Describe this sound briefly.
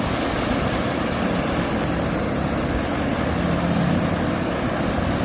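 River water pouring over a low weir, a steady rush of whitewater.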